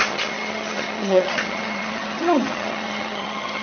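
Steady whirring of a running household electric motor: an even rushing noise over a constant low hum and a thin high whine, unchanged throughout.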